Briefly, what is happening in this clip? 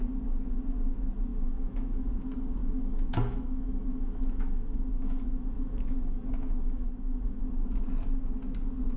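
Steady low drone of the ferry's engines and ventilation heard inside the ship.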